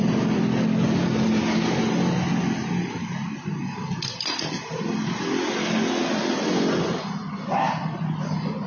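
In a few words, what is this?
vehicle engine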